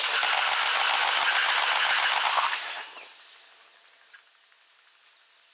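A 15-car JR Yokosuka Line train passing close by, sped up six times so the wheel clatter over the rail joints runs together into a loud, fast rattle. It stops fairly suddenly a little under two and a half seconds in and fades to a faint background.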